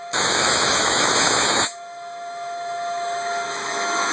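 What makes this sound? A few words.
Tesla coil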